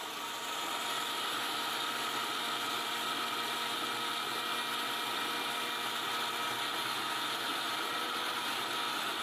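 Ficco mixer grinder running steadily, its motor and blades whirring as they grind red chilli spice in the stainless steel jar.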